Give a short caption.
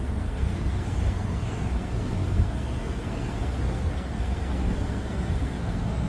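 Steady rushing of floodwater in a swollen, fast-flowing river.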